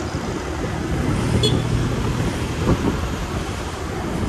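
Road traffic noise of scooters and cars running in dense street traffic, heard from a moving motorbike, with a steady rumble weighted to the low end.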